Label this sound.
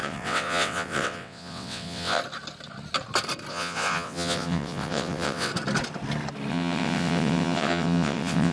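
backhoe loader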